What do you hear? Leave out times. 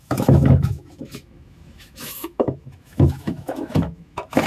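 A plastic packaging bag crinkling and rustling, with light knocks on the cardboard box, as a smartwatch charger is taken out of it.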